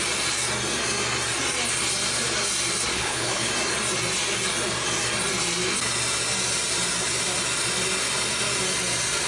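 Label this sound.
torch flame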